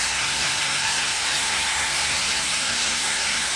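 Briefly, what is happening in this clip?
Milwaukee 1/4-inch impact driver driving a long lag screw into a wooden log.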